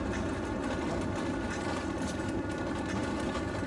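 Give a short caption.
Airbus A350-900 heard from inside the cabin during the landing rollout: a loud, steady jet-engine roar mixed with runway rumble.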